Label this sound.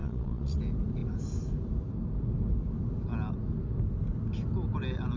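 car interior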